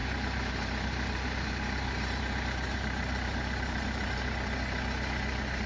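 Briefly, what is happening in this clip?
Backhoe loader's diesel engine idling.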